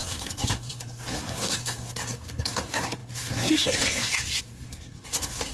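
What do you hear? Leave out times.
Stiff plastic top loaders (card holders) clacking and rustling against each other as a stack of them is handled and reloaded into a cardboard box, with several sharp clicks, over a low steady hum.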